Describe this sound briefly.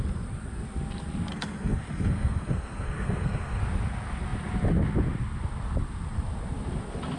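Wind buffeting an action camera's microphone: an uneven low rumble that goes on and on.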